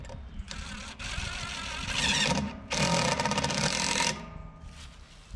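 DeWalt cordless driver whirring as it drives a lag screw through a steel ground-anchor bracket into a wooden post, in two runs with a short break, the second louder and stopping abruptly.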